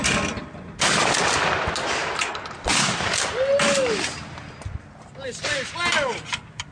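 Shotgun fired at a thrown clay target: a loud shot with a trailing echo about half a second in, and a second sharp shot about two seconds later.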